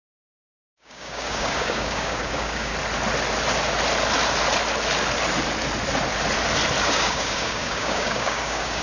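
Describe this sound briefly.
Wind buffeting the microphone over choppy sea water.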